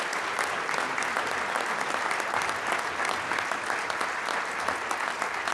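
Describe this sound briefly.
A large audience applauding in a standing ovation.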